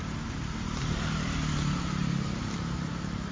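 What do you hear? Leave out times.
Two sharp clicks of a metal spatula striking the steel roti griddle.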